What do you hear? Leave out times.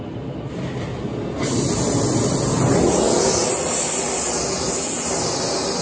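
Oxy-fuel cutting torch hissing steadily as it cuts through thick steel plate.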